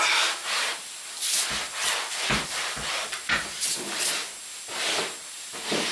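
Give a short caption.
A cotton washcloth rubbed hard back and forth over microfiber upholstery on an armchair and ottoman.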